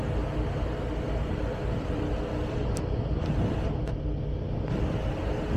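Passenger ferry's engines running steadily under way, a low drone with an even hiss of passing water and air on the open deck.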